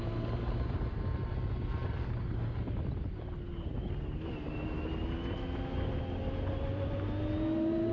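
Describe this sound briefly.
Yamaha YXZ 1000R side-by-side's three-cylinder engine driving over sand dunes.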